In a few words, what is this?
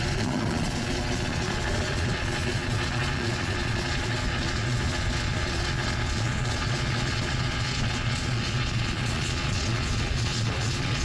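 arc welder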